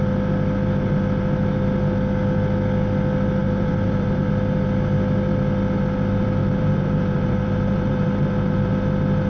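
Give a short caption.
Backhoe's diesel engine working under digging load, its pitch sagging and recovering again and again.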